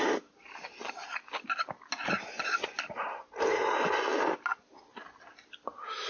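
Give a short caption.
Mouth sounds of eating cold raw-seafood soup with somen noodles: steady wet chewing with many short smacks, broken by noodle slurps.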